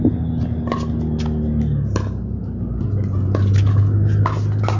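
Pickleball paddles hitting a plastic ball in a rally: a string of sharp pops, roughly one every half second to a second, over a low steady hum.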